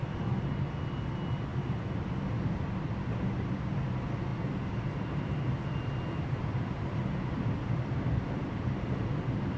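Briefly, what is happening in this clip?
Interior running sound of a JR West 227 series electric train, recorded in the motor car KuMoHa 227-68, travelling at speed: a steady low rumble of wheels on rail.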